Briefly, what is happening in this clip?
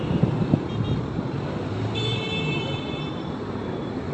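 Road traffic running in a jam, with car horns honking.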